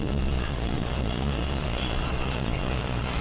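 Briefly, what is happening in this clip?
Steady rumbling traffic noise from driving through city streets busy with small motorbikes.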